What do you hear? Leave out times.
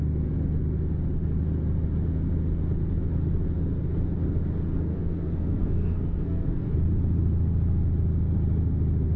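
Large motorcycle engine running steadily while riding, its note stepping up or down a few times along the way.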